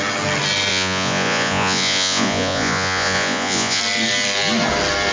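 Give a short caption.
Electric dog clippers buzzing steadily as they clip a dog's thick curly coat, the hum overlaid by a hiss that swells and fades again and again.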